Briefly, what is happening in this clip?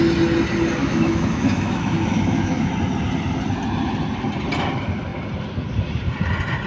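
Heavy box-bodied lorry driving past on a highway.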